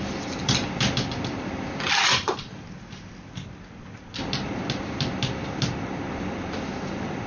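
Chalk writing on a blackboard: irregular sharp taps and clicks, with one louder, longer scrape about two seconds in.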